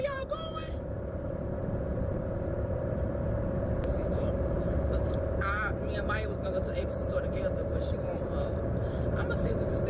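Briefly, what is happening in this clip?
Inside a moving car's cabin at highway speed: steady road and engine rumble, with faint voice sounds at times.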